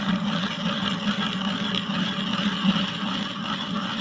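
Hand-cranked ice auger boring a hole through lake ice, its blades cutting with a steady scraping, grinding noise as the handle turns.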